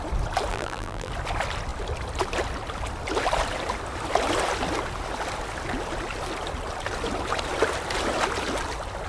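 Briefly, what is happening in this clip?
A brook babbling.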